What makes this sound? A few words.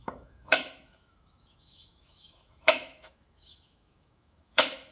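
knife chopping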